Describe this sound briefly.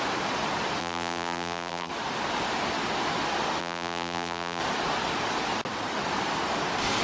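Rushing water of a rocky forest creek, white water running over boulders in a steady, even rush.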